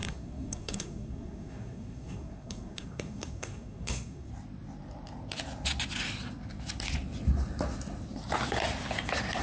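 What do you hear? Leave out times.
Paper pages of a small instruction booklet being handled and turned, with scattered light rustles and clicks.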